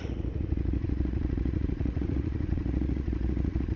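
KTM motorcycle engine running at low, steady revs, a dense low pulsing that neither rises nor falls.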